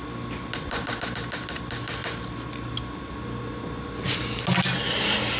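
A quick run of about ten light, sharp clicks or taps over a second and a half, then a short handling bump about four and a half seconds in.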